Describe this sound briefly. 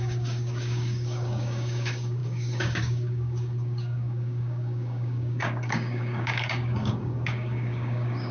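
HP DeskJet Plus Ink Advantage 6475 inkjet printer printing a page.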